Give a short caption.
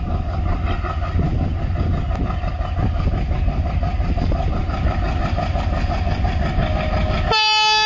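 Diesel locomotive hauling a passenger train, its engine running steadily under power.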